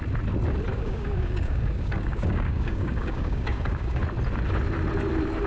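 Mountain bike riding over a rough trail. Heavy wind rumble on the microphone, with frequent small knocks and rattles.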